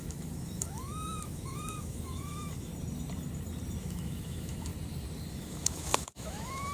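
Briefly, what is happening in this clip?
A baby monkey calling: short arched coos in runs of three or four, repeated several times, over a steady low background rumble.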